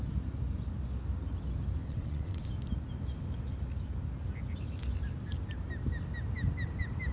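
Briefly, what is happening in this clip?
Steady low rumble of wind on an open boat.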